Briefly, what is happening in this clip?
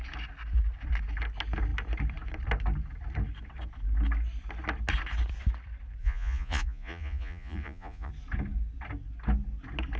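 A rope being handled on the bow of a rowing shell, close to the microphone: repeated scrapes, rubs and clicks of the line and hands against the hull.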